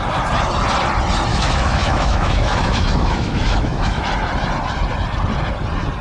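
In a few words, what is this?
RC jet turbine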